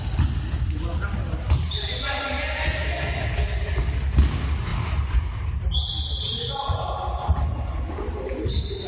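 Indoor futsal play echoing in a sports hall. The ball is kicked and bounces on the court with sharp thuds, the loudest about halfway through, and short high squeaks, likely sneakers on the floor, come near the end, over players' shouts and a steady low rumble.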